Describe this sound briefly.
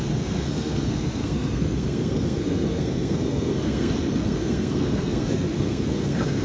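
Steady rush of churning, foaming river water below a dam spillway, with wind buffeting the microphone and a few faint clicks.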